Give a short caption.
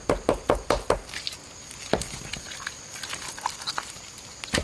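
Wet mud slapped, squished and pressed down by hand onto a stone base, in short irregular bursts.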